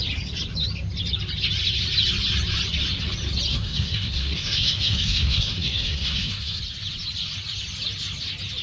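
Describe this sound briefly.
Birds chirping in the trees: a dense, continuous high chorus.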